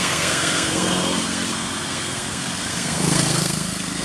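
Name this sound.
motor vehicle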